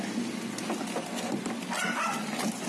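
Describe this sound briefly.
Irregular light clicks and knocks of parts being handled and fitted on a car door panel.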